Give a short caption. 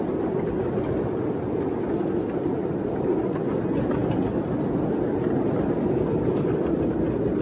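Ride-on miniature railway train rolling along its track: a steady rumble of wheels on rail.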